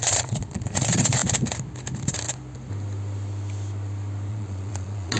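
A plastic 3x3 speed cube, a 2014 Shengshou, being turned quickly by hand: a rapid clatter of clicking layer turns that stops after about two and a half seconds. A low steady hum is left behind, with one more click near the end.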